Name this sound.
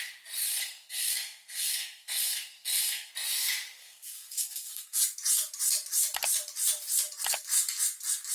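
metal file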